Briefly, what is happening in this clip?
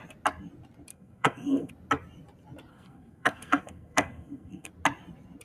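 Light, sharp taps of a stylus on a writing surface as numbers are handwritten: about fifteen ticks at uneven intervals.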